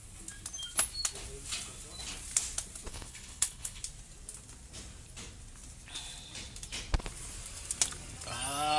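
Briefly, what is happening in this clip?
Fish grilling in a wire basket over a charcoal and wood fire, with scattered crackles and clicks.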